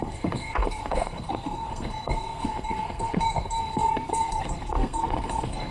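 Pack horses and mules laden with firewood plodding over stony ground, with irregular clopping and knocking of hooves on stones.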